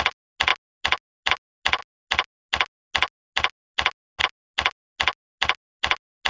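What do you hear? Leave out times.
Typing on a computer keyboard.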